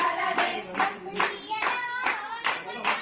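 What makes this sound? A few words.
hand clapping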